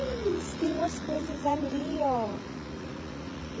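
A woman's voice making drawn-out wordless sounds that slide down in pitch, stopping about two and a half seconds in, over a steady low hum.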